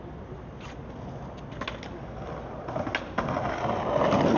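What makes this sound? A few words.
skateboard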